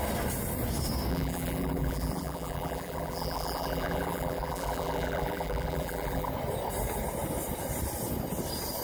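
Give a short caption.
Double-stack container freight train rolling steadily past at speed.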